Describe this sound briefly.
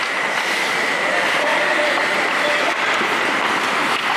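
Youth ice hockey play in an echoing rink.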